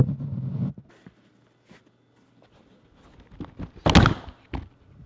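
Knocks and thumps of a Pelican 1510 hard plastic case being handled: two sharp knocks at the start with a rumble lasting about a second, then a loud knock about three and a half seconds in and a smaller one half a second later.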